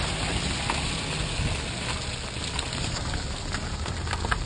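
Water dripping and draining off a racing powerboat's hull as it comes out of the lake on its trailer: a steady patter with faint scattered ticks.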